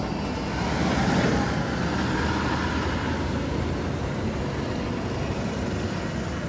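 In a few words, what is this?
bus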